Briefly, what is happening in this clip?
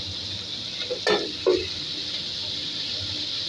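Chicken pieces sizzling in oil in a pan.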